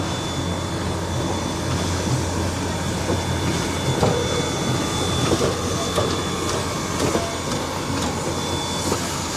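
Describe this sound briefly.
Chesapeake & Ohio 1309, a Baldwin-built 2-6-6-2 articulated Mallet steam locomotive, working along the track.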